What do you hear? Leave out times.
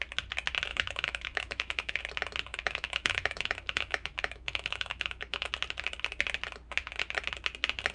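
Fast typing on a QK65 mechanical keyboard with Gateron Cream Soda linear switches, an FR4 plate and PBT Cherry-profile keycaps, gasket-mounted, fully foamed and tape-modded: a dense run of keystrokes with a few brief pauses.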